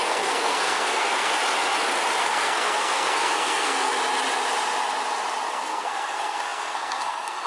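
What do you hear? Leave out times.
Freight train of loaded open wagons passing close by.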